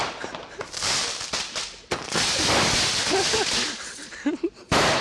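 Roman candles firing: a series of loud, sudden blasts, each trailing into a long hiss. The last one starts sharply about five seconds in.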